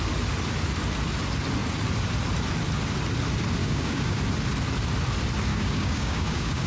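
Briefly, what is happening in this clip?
Water of a rockwork fountain splashing and cascading steadily.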